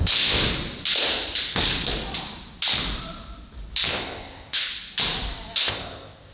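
Kendo sparring: bamboo shinai strikes and bare feet stamping on the wooden dojo floor, about ten sharp hits echoing in the hall, with a player's shout partway through.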